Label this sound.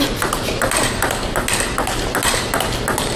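table tennis ball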